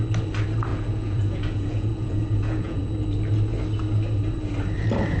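A steady low hum with a few faint clicks and soft handling sounds as carrot rings are pushed into a salted fish by hand, and a short louder knock near the end.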